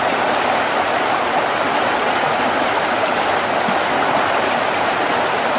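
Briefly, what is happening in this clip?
Steady, even rushing noise that does not change, with no distinct events in it.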